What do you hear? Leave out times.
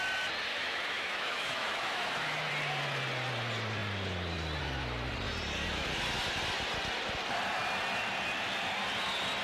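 Stadium football crowd: a steady wash of crowd noise.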